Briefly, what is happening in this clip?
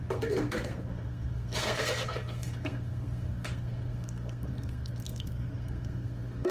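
Tomato sauce being stirred in a saucepan.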